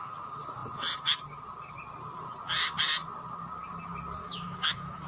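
Sooty-headed bulbul nestlings giving short, harsh begging calls: a few scattered cries, the loudest pair about two and a half seconds in and one more near the end. A steady insect drone runs underneath.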